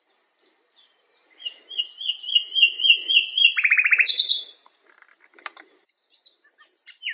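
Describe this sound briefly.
Common nightingale singing: separate phrases broken by short pauses, mixing soft quiet notes with loud, fast runs of repeated notes that swell in volume.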